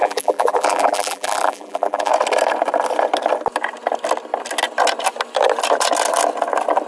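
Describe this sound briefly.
Black plastic drain pipes and slip nuts being handled and fitted together by hand: irregular clicks, knocks and scraping of plastic on plastic.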